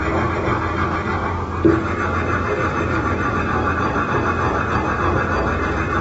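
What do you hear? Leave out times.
A small stiff-bristled hand brush scrubbing rust off a rusty steel knife blade.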